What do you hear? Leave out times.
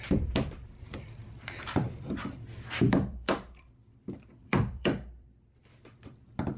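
Steel chisel scraping and chipping at hardened epoxy along a plywood seam, a long run of sharp ticks and scrapes.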